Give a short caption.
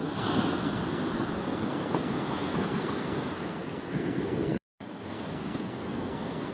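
Heavy shorebreak waves crashing and washing up the sand, in a steady roar that swells as each set breaks.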